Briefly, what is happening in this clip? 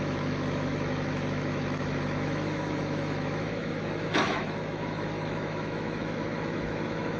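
Diesel engine of a JCB 3DX backhoe loader running steadily close by.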